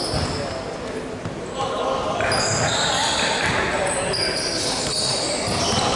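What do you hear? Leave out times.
Basketball game on an indoor hardwood court: the ball bouncing, many short high-pitched sneaker squeaks on the floor, and players calling out, all echoing in a large hall.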